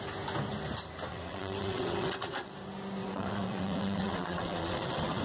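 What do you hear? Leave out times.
Mercedes-Benz Econic refuse truck with a Geesink GPM III body at work: the engine and hydraulics run with a steady hum while the rear bin lift clanks and bins bang against the hopper.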